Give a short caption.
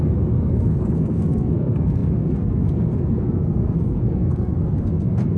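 Steady jet airliner cabin noise at cruise: an even, deep rumble of engines and rushing air through the fuselage, with a couple of faint clicks.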